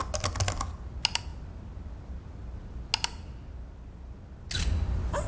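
Computer keyboard typing in a quick run of keystrokes, then two single clicks a couple of seconds apart. Near the end a puppy whimpers with short gliding cries.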